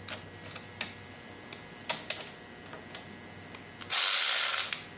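Socket ratchet wrench working a handlebar bolt: a few single clicks, then about a second of fast, loud ratcheting about four seconds in. The bolt turns easily because it was already loose.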